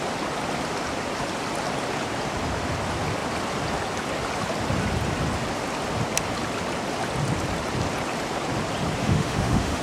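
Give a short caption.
Steady hiss of rain and rushing floodwater from a swollen stream.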